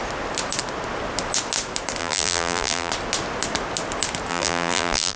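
Campfire crackling: irregular sharp pops and snaps from the burning wood, a few a second, over a faint steady hiss, cutting off suddenly near the end.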